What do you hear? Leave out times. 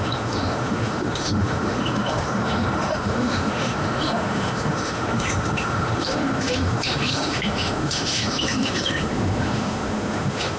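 Milk being poured from a carton into a steel cooking pot.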